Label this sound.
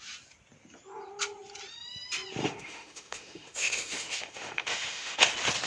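rice grains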